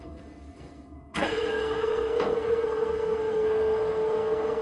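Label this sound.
lathe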